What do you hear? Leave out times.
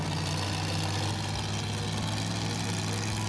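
Lifted mud truck's engine idling steadily.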